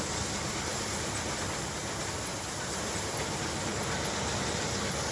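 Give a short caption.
Wheat threshing machine running steadily, a dense even mechanical noise with no breaks.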